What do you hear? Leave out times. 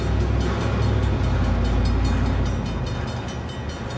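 Freight train's tank cars rolling past at a grade crossing: a steady rumble and clatter of steel wheels on rail.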